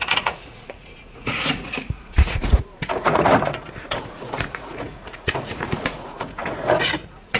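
Irregular clicks, knocks and rustles of hands working an old hi-fi stereo system to load a CD.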